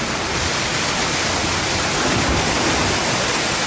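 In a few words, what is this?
rushing noise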